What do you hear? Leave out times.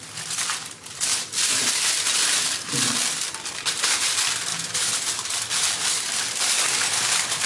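Aluminium foil loudly crinkling and crackling as it is folded, crimped and squeezed by hand into a tight parcel.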